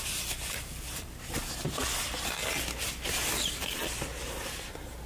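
Thin foam packing sheet and a plastic bag rustling and crinkling as they are pulled off a car stereo screen, with scattered light crackles and ticks.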